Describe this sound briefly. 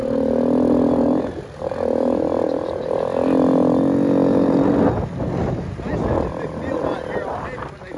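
Four-wheeler (ATV) engine running under the rider, its pitch rising and falling as the throttle is opened and closed.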